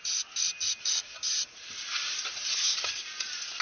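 Hand socket ratchet being worked in quick short strokes on a bolt at the Ford Ranger's front diff, a rasping burst of pawl clicks on each stroke about four times a second. After about a second and a half it gives way to a steadier scraping hiss, with one sharp click near the end.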